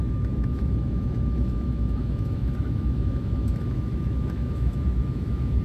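Steady cabin noise inside an Embraer 175 airliner on approach: a dense low rumble of its turbofan engines and the airflow, with a thin steady high tone over it.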